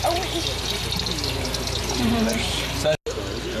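Steady trickling and bubbling water from an aquarium's pump and filter, under indistinct voices.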